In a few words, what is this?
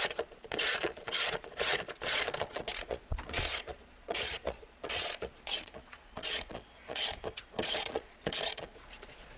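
ratchet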